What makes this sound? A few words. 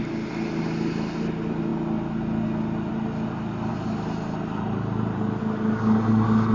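riding lawn mower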